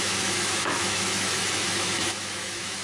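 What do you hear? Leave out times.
Sliced mushrooms sizzling as they fry in a frying pan and are stirred, with a few sharp clicks.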